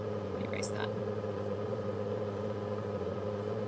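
Steady low hum from the recording, holding at one pitch throughout, with a short faint sound, like a breath or brief vocal noise, about half a second in.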